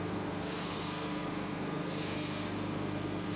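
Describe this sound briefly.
The machinery of a beeswax-foundation mould press running: a steady electric hum.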